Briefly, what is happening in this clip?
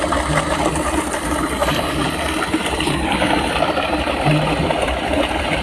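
Water from a solar-powered 7.5 hp Lubi monoblock pump gushing out of the discharge pipe and splashing steadily into an upright pipe, with a low rumble underneath.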